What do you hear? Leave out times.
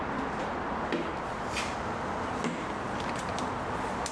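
Steady traffic rumble echoing in an underpass, with a handful of short sharp knocks and clicks as an electric unicycle is handled against a metal stair edge.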